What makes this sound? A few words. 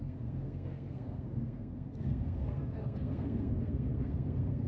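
boat engine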